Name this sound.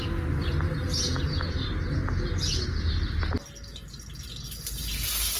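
rooster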